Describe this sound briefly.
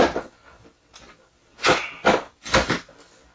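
Cardboard box being handled: a series of short, uneven scrapes and rubs as hands slide over and grip the cardboard.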